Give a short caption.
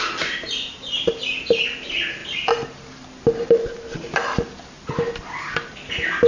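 Glass mixing bowl clinking and ringing again and again as a silicone spatula scrapes batter out of it, each knock leaving the same short ring.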